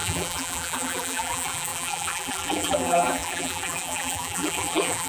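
Kitchen faucet running water into a cooking pot holding a whole chicken and cut vegetables, filling it for boiling. There is a sharp knock about four and a half seconds in.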